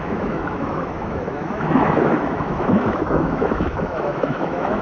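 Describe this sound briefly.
Shallow sea water lapping at the shore, with wind buffeting the microphone, while a person wades out onto the beach.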